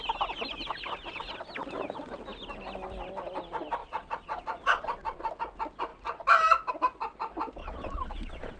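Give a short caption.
A flock of domestic chickens clucking and squawking together in a dense, continuous chatter.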